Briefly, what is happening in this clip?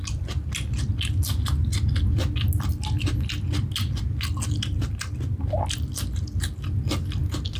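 Close-up sounds of a person eating rice and egg curry by hand: wet chewing and mouth smacks, crunches from raw cucumber slices, and fingers mixing rice on a steel plate, over a steady low hum.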